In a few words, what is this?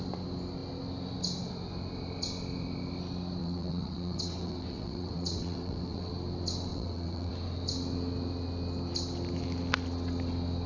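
insects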